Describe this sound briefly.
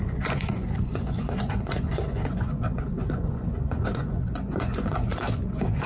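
Cardboard retail box and its plastic tray being handled and opened by hand: scattered scraping, rustling and sharp clicks.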